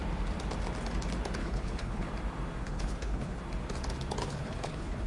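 Typing on a computer keyboard: irregular light key clicks over a faint steady low hum.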